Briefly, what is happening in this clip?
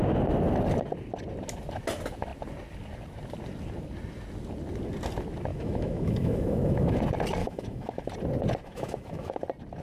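Mountain bike ridden down a wet forest singletrack: tyres rolling over dirt, roots and leaves, with the bike frame and chain rattling in many sharp clicks and knocks. Under it a low rushing noise of wind on the microphone rises and falls.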